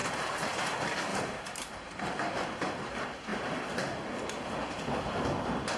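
Hailstorm: hailstones and heavy rain pelting down, a dense, continuous clatter of many small impacts.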